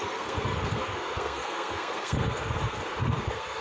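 Ballpoint pen writing on a notebook page: soft, irregular rubbing and low bumps of the hand and paper over a steady background hiss.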